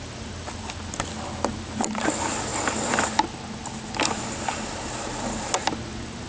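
Dogs wrestling and scuffling in snow, their paws scrabbling, with several sharp clicks: a loud one about one and a half seconds in, another just before the end, and softer ones between. A faint steady high whine runs underneath.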